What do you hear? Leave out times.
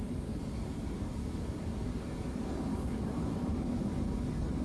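Cabin noise of a Boeing 737-700 airliner moving on the ground: a steady low rumble of the CFM56 jet engines and airframe.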